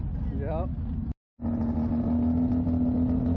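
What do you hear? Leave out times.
Mazda RX-7's 13B twin-rotor engine held at a steady high rev in the burnout box.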